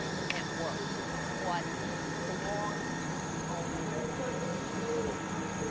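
A steady mechanical drone and hum with faint, indistinct voice fragments drifting over it.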